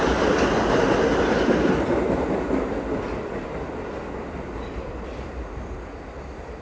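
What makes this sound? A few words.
subway train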